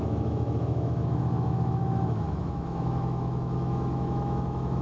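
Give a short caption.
Interior sound of a 2011 New Flyer XD40 bus, its Cummins ISL9 diesel engine running steadily at highway speed with road noise.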